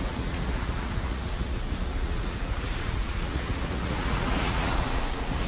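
Sea water rushing and splashing along the hull of a sailboat under sail, mixed with wind buffeting the microphone as a deep rumble. The rush swells louder about twice.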